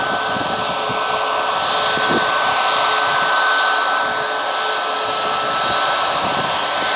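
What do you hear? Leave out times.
Boeing 737 MAX 8's CFM LEAP-1B turbofan engines at taxi power: a steady high whine over a rushing hiss.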